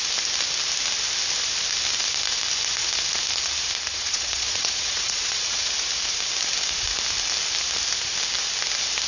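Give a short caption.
Chunks of chicken and beef with butter sizzling on a hot flat-top griddle: a steady frying hiss with frequent sharp pops and crackles of spitting fat.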